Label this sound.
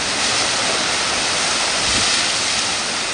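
surf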